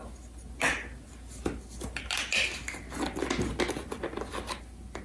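Handling noise as a plastic spice jar of ground cinnamon is picked up off the counter and its cap opened: a sharp click about half a second in, a cluster of small clicks a moment later, then faint rustling.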